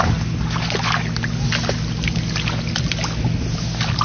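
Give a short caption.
Fish thrashing and hands splashing in shallow muddy water: scattered small splashes and slaps.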